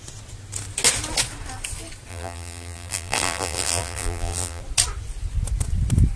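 Four sharp chopping strikes, unevenly spaced, two close together early and two more a couple of seconds apart. A low rumble builds in the last second or so.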